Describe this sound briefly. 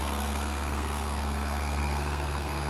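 Mahindra Arjun 605 DI tractor's four-cylinder diesel engine pulling at steady revs in first gear, hauling a fully loaded trolley of about 150 quintals up a steep climb.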